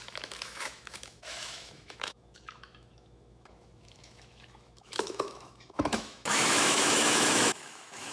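Instant oats rustling out of a paper packet into a plastic blender jar, a few knocks as the lid goes on, then a blender motor running loud and steady for just over a second, on a jar of oats and milk, before it cuts off.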